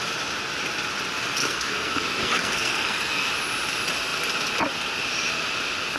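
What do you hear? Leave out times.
Steady mechanical drone of airport machinery, an even rushing noise with a constant high-pitched hum over it, and a few faint knocks.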